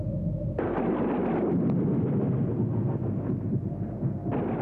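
Two claps of thunder, the first about a second in and the second near the end, each starting suddenly and going on as a long rumble.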